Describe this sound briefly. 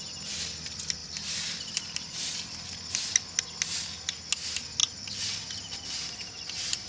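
Female Fischer's lovebird making quick, irregular clicks.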